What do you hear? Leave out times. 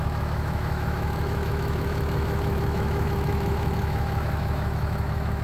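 Case International 1056XL tractor's six-cylinder diesel idling steadily, with a high whistle over the engine note.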